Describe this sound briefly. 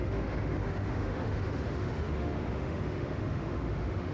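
Steady city traffic rumble heard from high up, with a faint steady hum.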